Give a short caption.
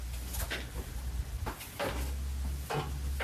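Split firewood being handled inside a metal horse trailer: a dozen or so irregular sharp wooden clunks and knocks as pieces are dropped and stacked.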